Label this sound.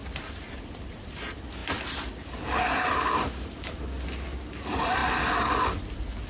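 leatherworking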